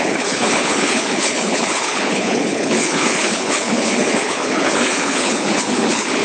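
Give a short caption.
Automatic multihead weigher running on a chicken-parts packing line: a dense, continuous metallic clatter as its stainless steel hopper gates open and shut.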